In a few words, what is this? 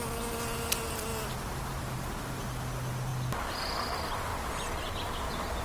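bee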